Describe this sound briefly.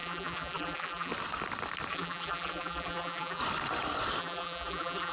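Steady wash of choppy sea water around a boat's stern, peppered with many small ticks of water droplets striking the camera housing.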